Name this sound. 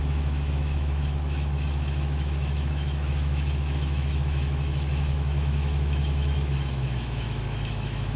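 engine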